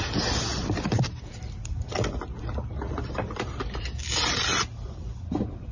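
Hand sanding of cured chop strand fibreglass on a boat deck, to take the patch edges down flat: a long rasping stroke at the start, a shorter one about four and a half seconds in, and scattered knocks, the loudest about a second in.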